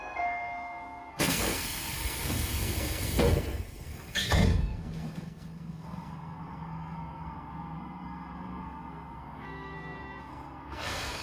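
A Tobu 10030-series electric train's doors closing: a short chime, then a loud hiss of air and two thuds as the doors slide shut. About nine and a half seconds in comes a short beep, then another brief hiss of air as the train readies to depart.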